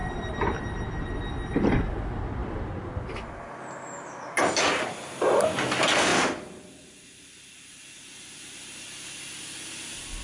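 Passenger train door closing: the two leaves of a regional train's door come together with a couple of sharp clunks and then a hiss of air, after a few lighter knocks.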